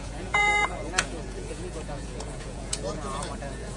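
A single short beep, about a third of a second long and about half a second in, over a steady background of crowd voices.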